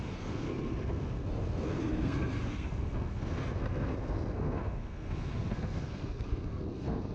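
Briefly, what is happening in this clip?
Yamaha motocross bike's engine, heard from the rider's own bike, revving up and down repeatedly as the throttle opens and closes and the gears change, with heavy wind rumble on the camera microphone.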